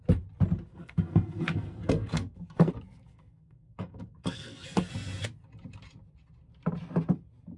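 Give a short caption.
Irregular clicks, knocks and rattles from a lever-arm paper cutter being handled on a wooden workbench: the metal blade arm is moved and the cutter is lifted and turned over.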